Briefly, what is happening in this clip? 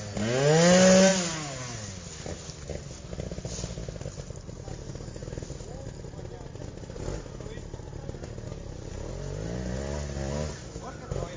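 Trials motorcycle engines running on a wooded slope.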